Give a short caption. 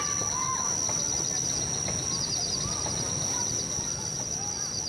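Outdoor nature ambience: scattered short bird calls over a steady high-pitched drone with repeated rhythmic chirping trills.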